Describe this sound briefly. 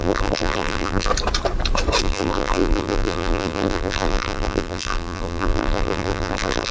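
Close-miked eating sounds: a man biting and chewing soft fruit and snacks, with a dense run of wet mouth clicks, squelches and crunches.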